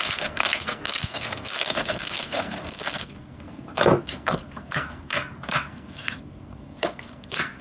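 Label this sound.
slime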